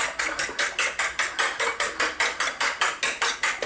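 Eggs being beaten by hand in a porcelain bowl, the utensil clicking against the bowl in a fast, steady rhythm of about seven or eight strokes a second.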